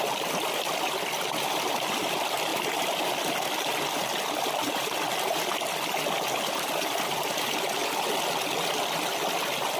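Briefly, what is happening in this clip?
Shallow rocky stream flowing and rippling over stones: a steady babble of running water.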